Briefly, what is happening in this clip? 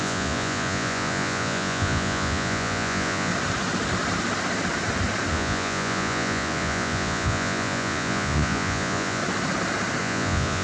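Steady hiss of background noise, with a few faint low knocks scattered through it.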